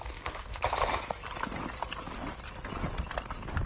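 Footsteps crunching on packed snow at a steady walking pace.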